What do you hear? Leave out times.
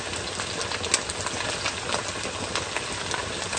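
Panko-breaded chicken tenders deep-frying in hot oil in a stainless steel wok: a steady sizzle dotted with many small pops and crackles.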